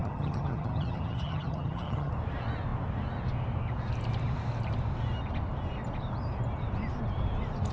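Outdoor ambience: a steady low hum with small birds chirping now and then, and a brief rustle near the end.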